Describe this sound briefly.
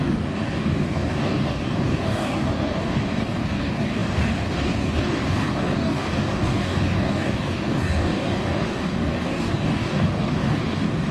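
Freight cars of a Union Pacific mixed freight train (boxcars, centerbeam flatcars, covered hoppers) rolling past at high speed: a steady, loud rumble and clatter of steel wheels on rail.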